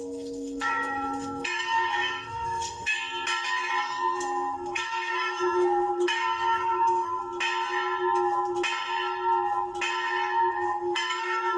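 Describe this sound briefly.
Church bells rung by hand with a rope on the clapper.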